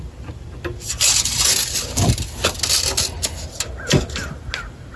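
Hands handling and sliding a board and a thin sheet across a miter saw's table: irregular rustling and scraping for about two seconds, then a few sharp knocks.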